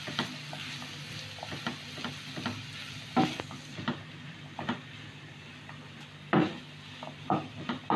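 Wooden spatula stirring and scraping a mashed potato, pea and carrot filling as it fries in a non-stick pan, with a faint sizzle. Now and then the spatula knocks sharply against the pan, the loudest knock about six and a half seconds in.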